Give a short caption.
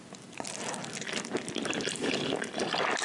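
Close-miked eating of spicy instant noodles: slurping strands in and chewing, with many small wet clicks and smacks of the mouth.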